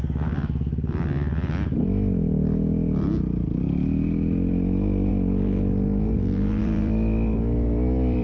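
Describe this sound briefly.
Motorcycle engine running under way, its pitch rising and falling over and over as it is revved up and eased off through gear changes.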